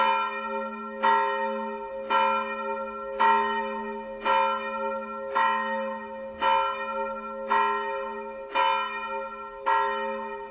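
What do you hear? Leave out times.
A single church bell, bell 2 of the tower, tuned to A-sharp (Ais1), ringing alone in steady, evenly spaced strokes. Its low hum and partials sound on between the strikes.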